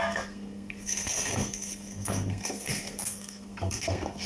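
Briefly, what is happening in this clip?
Scattered clicks, knocks and clatter as the mains cable, plug and tools are handled and set down around an electric hot-plate element on a workbench, over a faint steady low hum.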